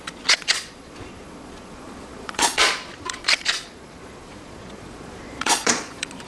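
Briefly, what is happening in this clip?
KWC Taurus PT24/7 spring airsoft pistol being shot repeatedly.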